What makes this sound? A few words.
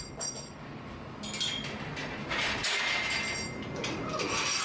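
metal clank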